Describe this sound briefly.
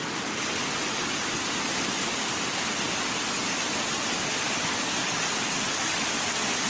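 Shallow rocky river rushing over boulders in white-water rapids: a steady rush of water.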